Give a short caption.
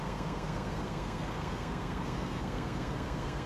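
Cruise ship engine room machinery, with large marine diesel engines running.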